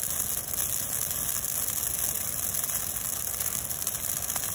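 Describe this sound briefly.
Large bonfire of green pine boughs burning steadily, a continuous low rumble with a hiss over it.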